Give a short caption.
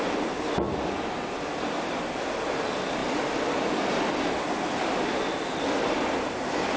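Steady, even mechanical noise of workshop machinery.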